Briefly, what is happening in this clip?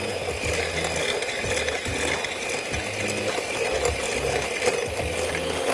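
Electric hand mixer running steadily with a constant motor whine, its beaters creaming butter with white and brown sugar in a glass bowl.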